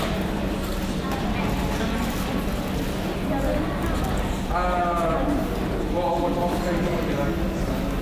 A trial of the now discontinued Sennheiser Ambeo Smart Headsets. I acquired these on Amazon for a very low price. They are not great. They have an intermittent crackle on the right channel and all the features except record are missing on my iphone 6s. For dynamic omnis the mics are not bad. Listen with headphones and see what you think.